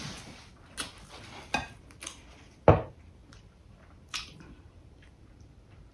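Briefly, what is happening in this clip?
Close-miked eating sounds: wet, squishy chewing and lip smacks on a mouthful of saucy braised chicken adobo, with several sharp mouth clicks.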